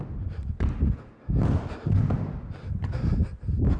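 A series of thuds as a person's feet and hands land on a hardwood gym floor during a fast burpee: jumping back into a plank, a push-up, feet jumping back in, then a vertical jump landing near the end. Hard breathing runs between the impacts.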